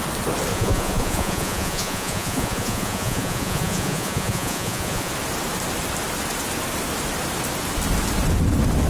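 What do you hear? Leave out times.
Thunderstorm with steady rain.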